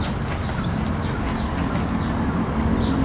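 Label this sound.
bird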